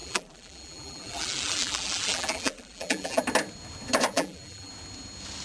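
A booster's jumper-cable clamp clicking and clattering against the van's metal while a better ground connection is sought. There is a sharp click early, a short rustle, then a run of rattling clicks a little past the middle and one more click near the end.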